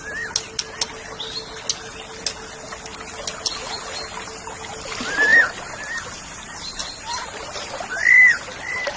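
Orange-headed thrush giving short arched whistled notes in pairs, three times, over a steady background hiss with scattered sharp ticks.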